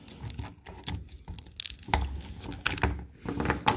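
Small plastic clicks and rattles of an MSIA BuCUE action figure being handled, its zip-tie-held wing being worked back into its joint, with a few irregular sharper ticks.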